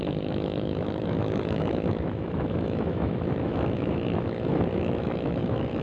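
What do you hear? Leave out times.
Motorcycle riding along a road, its engine running under heavy wind noise on the microphone.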